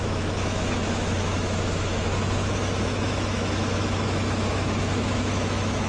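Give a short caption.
Tractor engine running steadily while pulling a sickle-bar mower-conditioner cutting hay, heard from inside the cab.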